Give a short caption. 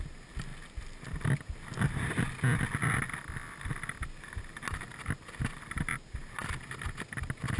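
Enduro motorcycle engine ticking over quietly, with a couple of sharp clicks.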